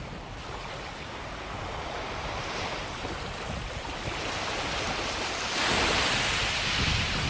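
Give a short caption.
Small waves washing up onto a sandy beach and draining back.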